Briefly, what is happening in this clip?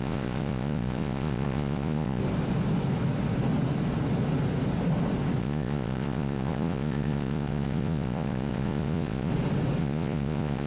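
Steady running noise of a KiHa 75 diesel railcar heard from inside the car: the drone of its Cummins diesel engine and the rumble of wheels on rail, with a faint steady hum, unchanging in level.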